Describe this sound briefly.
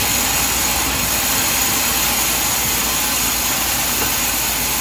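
Sawmill bandsaw and its engine running as the blade cuts through coconut trunk wood, a steady loud machine noise.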